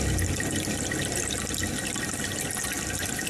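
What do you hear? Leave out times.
Aquarium water bubbling and trickling steadily as air from an air stone rises through the tank in a stream of fine bubbles.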